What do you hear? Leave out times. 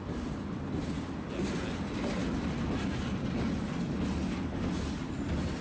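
A freight train of empty flat wagons rolling slowly past, its wheels clicking over the rail joints.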